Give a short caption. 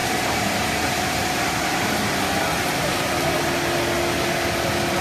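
Steady hum and whir of a running cast stretch film extrusion line's motors and blowers.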